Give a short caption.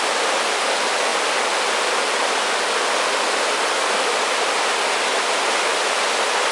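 Two-tiered waterfall pouring in a steady, even rush of water that never breaks or changes.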